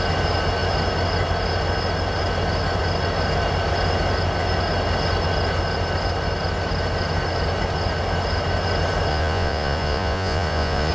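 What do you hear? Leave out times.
Diesel freight locomotives standing at idle.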